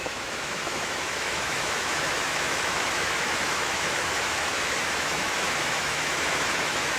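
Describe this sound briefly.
Steady, even rushing outdoor noise with no distinct events.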